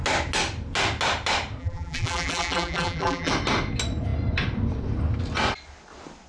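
Hammer blows on metal at the top end of a Norton Commando 750 engine: about fourteen sharp strikes in quick runs of several blows, during work to get the cylinder head off. A low steady hum underneath cuts out near the end.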